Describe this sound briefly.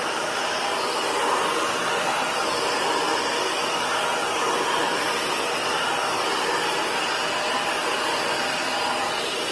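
Vacuum cleaner running steadily, its dusting-brush attachment drawn over a beagle's coat to suck up loose hair.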